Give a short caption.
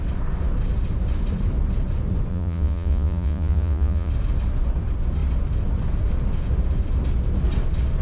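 2002 MCI D4500 coach conversion driving at steady speed. Its low engine rumble is mixed with an even road and tyre noise, unchanging throughout.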